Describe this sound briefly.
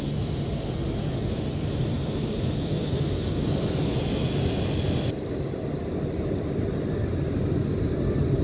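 Rollover car wash heard from inside the car: the rotating cloth brushes sweeping the bodywork and the gantry's brush motors running make a steady, dense low rumble.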